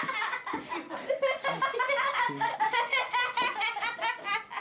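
People laughing hard in quick, repeated bursts.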